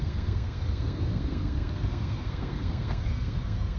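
Outdoor street ambience: a steady low rumble with an even hiss above it.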